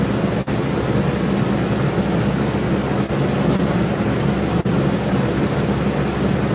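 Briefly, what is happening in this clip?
Electric fans running: a steady whir with a low motor hum underneath.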